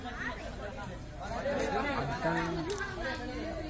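Overlapping voices of several people talking and calling out at once, the chatter of players and onlookers around the court.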